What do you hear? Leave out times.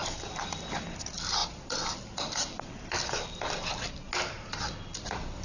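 Metal spoon stirring thick, bubbling biscuit-cake batter just mixed with Eno in a plastic bowl.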